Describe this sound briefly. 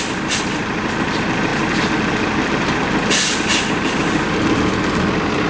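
A large vehicle's engine idling steadily.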